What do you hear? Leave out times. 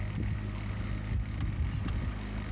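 Boat's outboard motor running steadily, a low even hum, with a few short low thumps over it.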